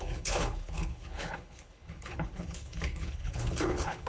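Hands handling a kitchen faucet's braided hoses and plastic mounting parts: faint rubbing and scraping with irregular light clicks and knocks, a louder one about half a second in and a cluster near the end.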